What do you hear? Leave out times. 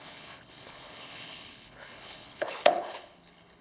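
Paintbrush scrubbing concrete stain onto a concrete floor in short, scratchy strokes.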